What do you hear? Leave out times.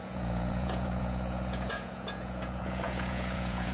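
Case mini excavator's diesel engine running steadily under work, with scattered sharp cracks and snaps of brush and small branches breaking under the bucket.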